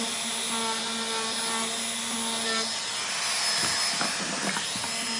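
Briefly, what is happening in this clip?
Compact Bosch trim router running with a 1/16-inch roundover bit, rounding over the edges of plywood.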